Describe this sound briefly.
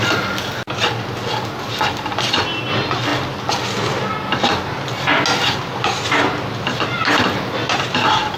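Spatula stirring fried corn kernels in a nonstick frying pan: irregular scrapes and clicks of the spatula against the pan and the tumbling kernels.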